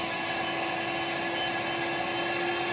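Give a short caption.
Canister vacuum cleaner with a water basin running continuously.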